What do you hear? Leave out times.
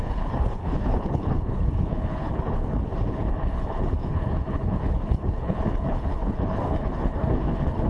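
Bicycle ridden along a paved road: a steady rush of wind and tyre noise on a chest-mounted action camera's microphone, with a faint steady hum that comes and goes.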